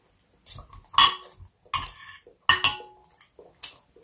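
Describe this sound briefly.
Metal cutlery, a table knife with a spoon and fork, clinking and scraping against a white dinner plate while cutting chicken off the bone.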